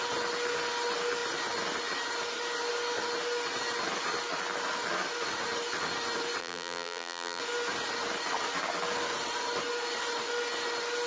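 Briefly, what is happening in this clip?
Bella 10-speed electric hand mixer running steadily with a constant whine, its beaters mixing eggs and flour into creamed butter and sugar for cake batter.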